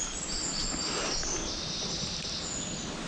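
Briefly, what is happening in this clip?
Water splashing from a trout in a landing net in shallow water at the bank.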